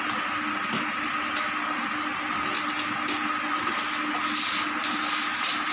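Fingers pressing a clear LED light strip into the seam of a plastic car door trim panel: faint scratching and small clicks of plastic, more of them in the second half, over a steady low hum.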